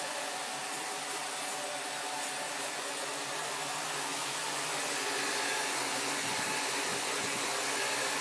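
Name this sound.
quadcopter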